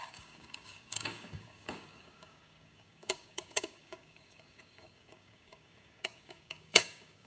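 Scattered small clicks and taps of plastic diorama pieces being handled and fitted together: track pieces pressed onto a plastic base panel, with the sharpest click about six and a half seconds in.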